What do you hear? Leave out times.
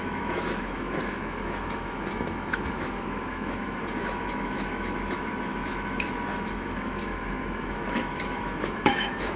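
Metal spoon and fork clinking and scraping against a bowl now and then while eating noodles.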